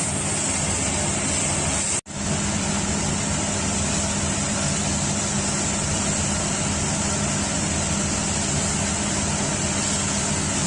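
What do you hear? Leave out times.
Spice masala of onion, ginger-garlic juice and powdered spices sizzling and bubbling in hot oil in a stainless steel kadai as it is stirred with a wooden spatula, over a steady low hum.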